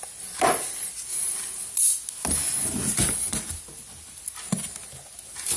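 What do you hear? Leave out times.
Cardboard retail box handled and turned over in the hands.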